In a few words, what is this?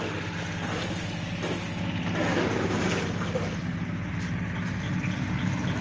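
engine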